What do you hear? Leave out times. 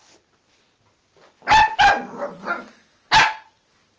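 Small cavapoo dog barking.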